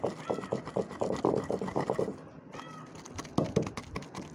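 Long wooden pestle pounding wet tamarind chutney in a stone mortar, dull thuds about four a second with a pause of about a second midway. Two short, high animal calls sound over it, one early and one about three seconds in.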